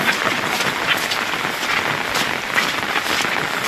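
Steady rain falling on the pond and wet grass, an even hiss with scattered pattering, and a brief voice at the very start.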